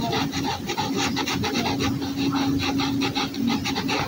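A red Sharpie marker's felt tip scratching on paper in many quick, short strokes as it fills in colour.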